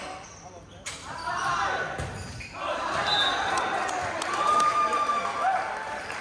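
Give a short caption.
Volleyball rally in a school gym: the ball is served and struck back and forth with sharp slaps, while players and spectators call out, all echoing in the large hall.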